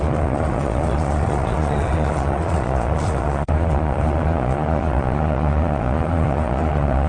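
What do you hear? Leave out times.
Steady in-flight cabin noise of a Boeing 737-8 airliner: the even rush of airflow and the CFM LEAP-1B engines heard from inside the cabin, with a few faint small clicks.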